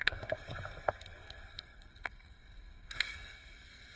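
Water splashing and bubbling against an action camera as it goes under the surface, a dense cluster of sharp splashes that thins out within about a second into muffled underwater quiet. About three seconds in, a steady rushing hiss begins.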